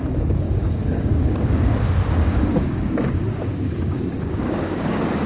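Wind buffeting the microphone with a low rumble, over the steady wash of sea water.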